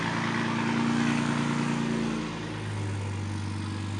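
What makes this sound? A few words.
shotgun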